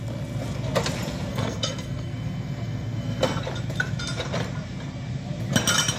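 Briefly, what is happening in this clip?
Hydraulic breaker on an excavator hammering a concrete slab: a fast, steady pounding of the steel chisel.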